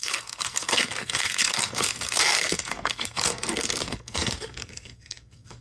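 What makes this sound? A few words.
card pack wrapper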